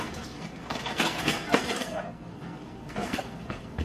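Metal cutlery clinking and clattering in three short bursts, as a utensil is picked up to dig into the burnt Nutella.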